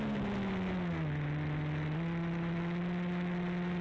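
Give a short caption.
Blade 350 QX3 quadcopter's motors and propellers humming loudly close to its onboard camera while it sits on the ground.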